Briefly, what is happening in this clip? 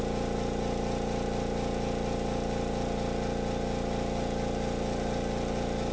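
Makita MAC2400 air compressor's oil-lubricated pump running steadily, filling its tank as the pressure climbs toward cut-out.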